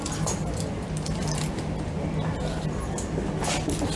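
An excited dog whimpering and moving about, with keys jingling and small handling clicks, over a steady low hum.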